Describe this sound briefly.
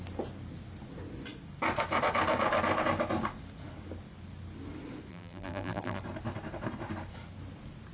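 Pencil scratching on paper in quick back-and-forth shading strokes.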